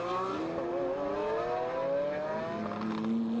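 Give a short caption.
Lamborghini V12 supercars accelerating hard one after another, the engine note climbing through the revs and dropping back at each quick upshift, with a few sharp cracks between pulls.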